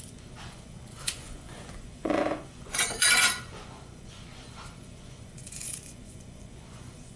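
Light kitchen handling sounds: small clicks and rustles as bananas are pulled from a bunch and put down on the stovetop. About three seconds in there is a short, sharp clatter, the loudest sound, and a soft rustle follows around five and a half seconds in.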